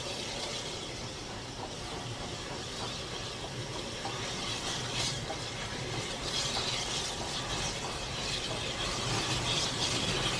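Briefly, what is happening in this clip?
Footplate sound of Maunsell S15 4-6-0 steam locomotive No. 847 running slowly: steady steam hiss in the cab over wheel and rail noise.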